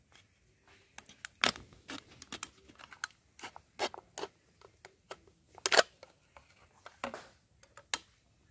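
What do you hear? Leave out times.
A utility knife scoring and cutting through a thin plastic water bottle: irregular sharp clicks, crackles and short scrapes as the blade pierces and saws the plastic.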